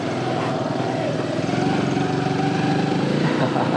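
Small 115cc cub motorcycle engine running steadily as the bike rides along, getting a little louder about two seconds in.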